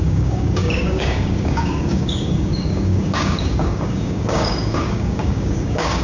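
Badminton rackets striking a shuttlecock back and forth in a rally: sharp strikes about once a second, some with a brief ringing ping from the strings, over a low steady hum.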